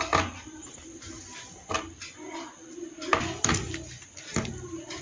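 Scattered light clicks and taps of hands handling a USB charging cable and plugging its connector into a USB socket on a switchboard, with a pair of sharper clicks a little after the middle.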